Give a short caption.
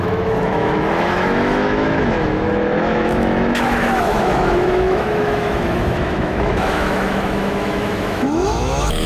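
Jaguar F-Type S engine and exhaust revved again and again, the pitch sweeping up and falling back with each blip of the throttle. Sharp cracks come at several points between the revs.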